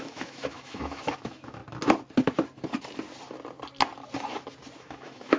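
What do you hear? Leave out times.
Cardboard shipping box being opened by hand: flaps pulled back and tape torn, with irregular crinkling, tearing and scraping of cardboard and packing.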